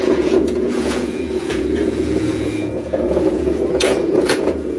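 1979 Briarwood Demolition Classic pinball machine in play: sharp mechanical clicks and knocks from flippers and playfield parts over a steady hum, with the loudest knock about four seconds in.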